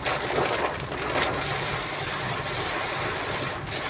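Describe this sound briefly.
Heavy rain drumming on a car's roof and windscreen, heard from inside the moving car as a steady hiss that swells in a few surges, over the low hum of the engine and road.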